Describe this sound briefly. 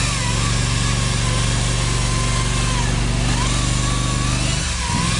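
Hydraulic ICS diamond chainsaw cutting through a concrete wall. Its whine wavers up and down in pitch as the chain loads and unloads in the cut, over a steady low drone that shifts a few times.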